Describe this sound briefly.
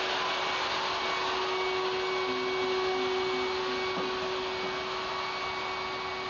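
Wet-and-dry shop vacuum used as a dust extractor for a diamond core drill, running steadily with a constant hum under its rushing air.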